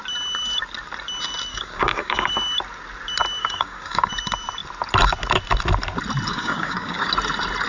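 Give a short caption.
Scuba diver breathing underwater through a regulator.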